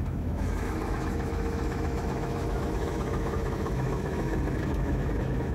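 Small electric gear motors of a DIY pan-and-tilt camera head running steadily, driving its spur gears to swing the camera.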